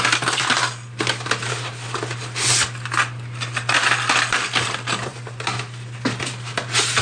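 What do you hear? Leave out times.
Fishing lures in plastic blister packs being taken out of a cardboard box and set down on a tabletop: a busy run of plastic clicks, clatters and rustling, with brief lulls. A steady low hum runs underneath.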